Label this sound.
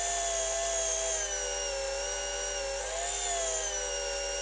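electric drill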